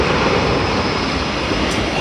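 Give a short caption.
A train running past on the nearby railway line.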